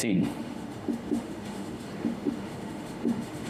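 Marker pen writing on a whiteboard: a run of faint, short strokes. A man's voice trails off at the very start.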